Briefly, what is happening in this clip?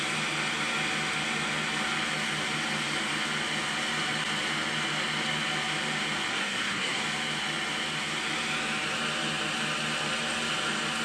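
Electric flour mill (atta chakki) grinding wheat, belt-driven by a 20 HP electric motor: a loud, steady mechanical drone with a constant hum.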